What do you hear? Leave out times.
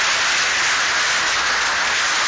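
Steady wind rush over the microphone of a camera riding on a moving motorcycle: an even hiss with no engine note standing out.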